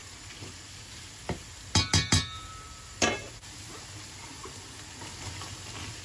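Tomato and vegetable mixture frying in olive oil in a stainless steel pan, a faint steady sizzle. About one and a half seconds in, a wooden spoon knocks three times in quick succession against the pan, which rings briefly, and once more a second later.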